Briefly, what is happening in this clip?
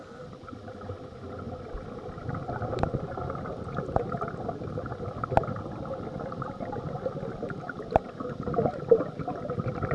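Underwater sound through a camera housing.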